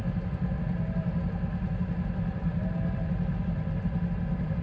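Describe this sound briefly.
Motorcycle engines idling in stopped street traffic, a steady low rumble.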